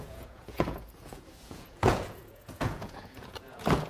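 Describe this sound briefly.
Cardboard sneaker boxes and shoes being handled and set down on a stone counter: a run of irregular thunks and knocks, about seven of them, with voices in the background.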